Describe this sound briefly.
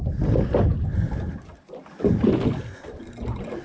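Wind buffeting the microphone with water slapping against the hull of a boat at sea.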